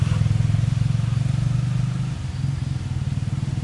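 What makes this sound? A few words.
engine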